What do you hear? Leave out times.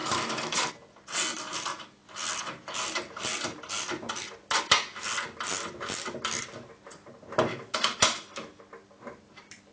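Ratchet wrench clicking in quick runs, a string of sharp clicks, as the nuts are run down onto the rear main bearing cap studs of a Holden V8 block.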